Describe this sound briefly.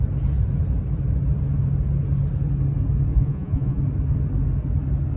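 Steady low hum and rumble of a Trenitalia Blues train's onboard equipment, heard inside the passenger coach.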